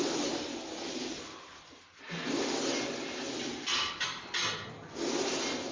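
A powerlifter's heavy, forceful breaths while bracing under a loaded barbell before a squat: three long rushing breaths, with two sharp knocks of the bar and plates about three and a half seconds in as he shifts under the weight.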